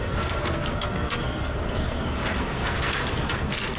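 Scattered clicks and knocks at a vending machine, most of them bunched together as a hand pushes through the pickup flap to take out a packaged snack near the end. A steady low rumble lies underneath.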